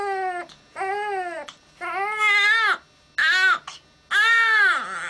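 An infant crying hard in a run of about five loud wails, each rising and falling in pitch and lasting under a second, with short breaths between.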